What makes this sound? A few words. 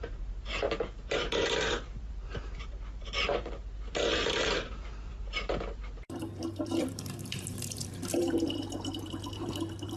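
water tap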